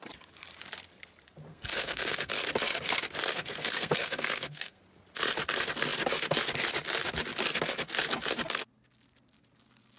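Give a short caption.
Hands squeezing and pressing slime in a bowl: irregular wet squelches and pops.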